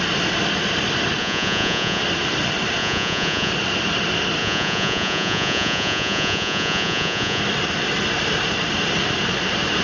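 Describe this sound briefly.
De Havilland Venom's Ghost turbojet running at high power on the ground.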